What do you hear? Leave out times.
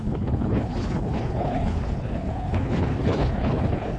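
Wind buffeting the microphone, with the engine and exhaust of a vehicle driving across sand dunes under it, its pitch wavering up and down.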